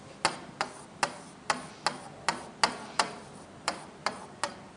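Pen tip clicking against a writing board as a word is written by hand, about a dozen sharp taps at two or three a second.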